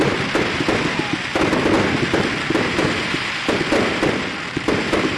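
Aerial fireworks bursting in a continuous barrage of crackling and popping, the crackle stars snapping many times a second, with a steady high hiss joining in near the end.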